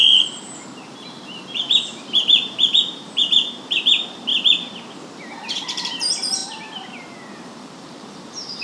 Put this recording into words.
Parque da Lavandeira in Vila Nova de Gaia, recording birds with a Sony M10.